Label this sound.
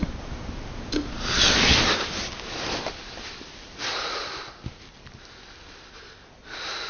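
breathing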